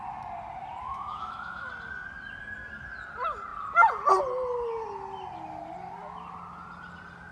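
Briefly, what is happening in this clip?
An emergency-vehicle siren wails in slow rising-and-falling sweeps, fading steadily as it passes. A Great Pyrenees howls along with it in three bouts.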